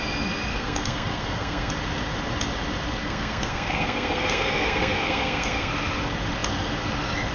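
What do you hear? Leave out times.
Computer mouse clicks, scattered singly and in quick pairs, over faint steady room hiss.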